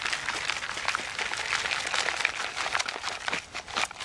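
Dirt and small stones being shaken through a homemade wire-mesh sifter, a dense, steady patter of many small clicks and rattles as soil sifts down to cover a buried trap.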